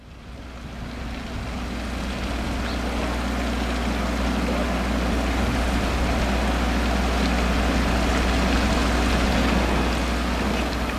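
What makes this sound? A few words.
footsteps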